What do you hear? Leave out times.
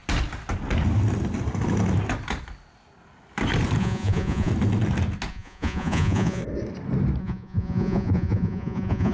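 Skateboard wheels rolling on a plywood mini ramp, a steady low rumble broken by sharp clacks and thuds as the board hits the ramp and coping.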